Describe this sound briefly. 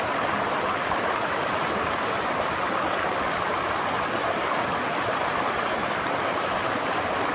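Shallow mountain stream rushing steadily over rocks and small rapids.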